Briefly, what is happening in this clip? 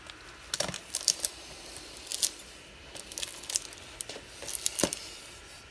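Shrink-wrapped plastic Blu-ray cases being handled and shifted about: scattered faint crinkles and light clicks.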